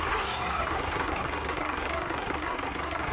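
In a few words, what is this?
engine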